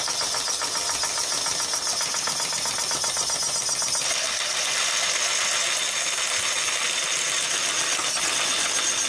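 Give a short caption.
Small electric motor driving the screw-spindle tipping ram of a 1:32 scale Krampe Halfpipe trailer model, running with a steady high buzzing whir as it raises the tipper body.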